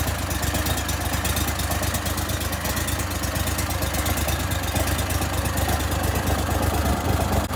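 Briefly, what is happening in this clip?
Briggs & Stratton Vanguard EFI 40 hp, 993 cc air-cooled V-twin on a Go-Devil surface-drive mud motor idling steadily at about 1,070 rpm. It is on a test run just after its first oil change, circulating the fresh oil.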